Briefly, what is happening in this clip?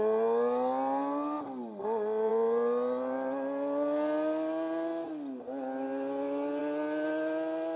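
Kawasaki ZX-25R's high-revving inline-four engine through an aftermarket Yakuza exhaust.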